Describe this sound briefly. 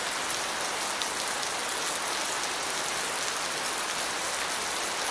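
Steady rain falling: an even hiss of many drops, with faint scattered ticks of single drops.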